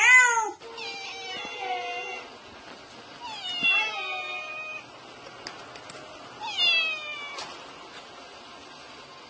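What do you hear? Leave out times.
Domestic cat meowing over and over.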